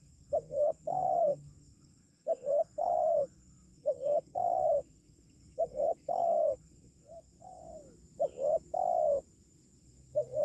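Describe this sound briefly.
Spotted dove (tekukur) cooing.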